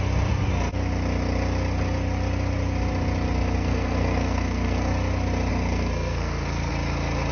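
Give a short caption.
Engine powering a hydraulic knuckle-boom log loader with a grapple, running steadily.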